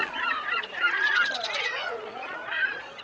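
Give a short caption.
A flock of birds calling over one another: many short, overlapping calls that rise and fall in pitch.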